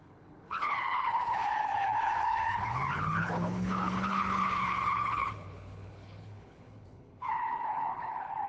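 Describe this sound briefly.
Three separate bursts of car tyre squeal and skidding, each starting abruptly as if cut in, with a wavering whine. Under the first burst a low rev rises and falls.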